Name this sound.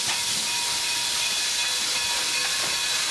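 steam locomotive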